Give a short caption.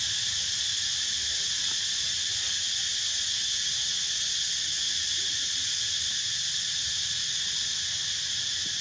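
Steady, unbroken insect chorus: a high shrill drone at an even level.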